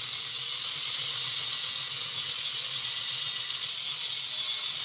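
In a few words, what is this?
angle grinder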